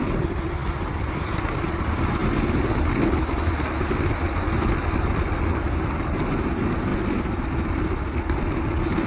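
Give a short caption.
Mamod Bolton Diesel model locomotive and flat wagon running along garden-railway track, heard from a camera riding on the train: a steady rumble of motor and wheels on the rails, with a few faint clicks.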